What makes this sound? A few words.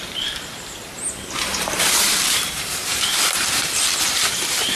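animal chirps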